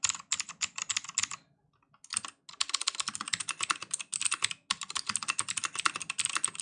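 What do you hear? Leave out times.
Continuous fast typing on a Helix Lab Aaru aluminium TKL custom keyboard with stock Helix Skylar clicky switches, an aluminium plate, no foam and DCS keycaps: a dense stream of sharp key clicks.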